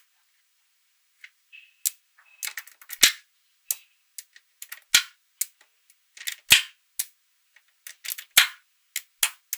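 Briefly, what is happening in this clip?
Small magnetic balls (neodymium ball magnets) clicking as they snap together.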